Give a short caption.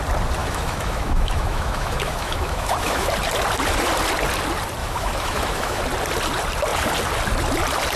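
Small stream babbling and gurgling over stones.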